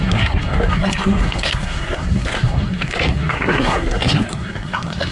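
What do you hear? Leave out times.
Kayak paddle strokes: the blades dipping and splashing, water dripping off them, in an irregular series.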